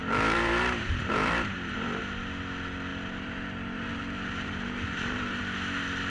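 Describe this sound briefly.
ATV engine running at a steady cruise and revved up and down again and again as it is ridden.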